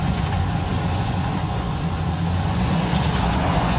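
2006 GMC Sierra 1500 pickup's engine idling steadily with a low, even hum.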